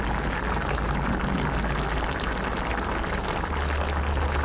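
Tomato broth with milkfish and string beans simmering in a pan, a steady fizz of fine bubble pops over a low hum.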